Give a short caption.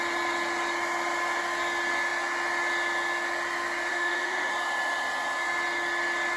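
Handheld hair dryer running steadily at full power, blowing hot air onto a refrigerator's compressor. A rush of air with a constant motor whine.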